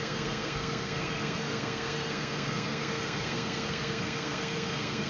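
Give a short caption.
HDPE raffia tape stretching line running in full production, its banks of tape winders and drive motors giving a steady loud mechanical rush with a constant hum.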